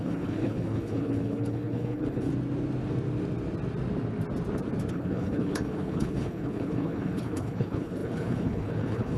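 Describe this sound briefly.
A car's engine and road noise heard from inside the moving car, the engine note slowly rising several times as it pulls along.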